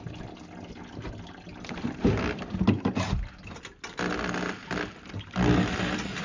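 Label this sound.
drain auger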